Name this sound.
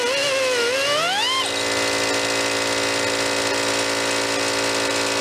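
die grinder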